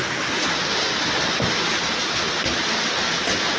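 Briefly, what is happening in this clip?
Steady rain hiss, with scattered knocks and scrapes of a wooden cooking stick against a metal pot as stiff ugali is stirred and pressed.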